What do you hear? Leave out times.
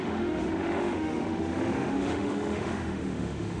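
Big-twin bagger touring motorcycles (Indian, Harley-Davidson and BMW R18) racing on a kart track.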